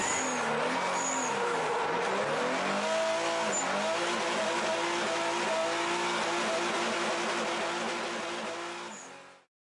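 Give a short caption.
Drift car engine revving hard, its pitch rising and falling again and again, over a steady hiss of tyres skidding sideways.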